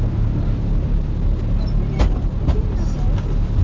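Minibus engine running steadily, a low rumble heard inside the passenger cabin, with one sharp click about two seconds in.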